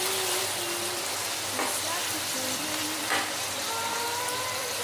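Chicken pieces frying in hot oil in a pan with a steady sizzle, stirred with a metal spoon that knocks against the pan twice, a little under two seconds in and again at about three seconds.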